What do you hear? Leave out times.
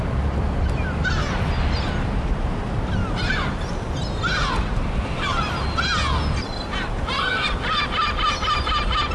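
A flock of large gulls calling over scattered food, with squeals and two long runs of fast repeated calls.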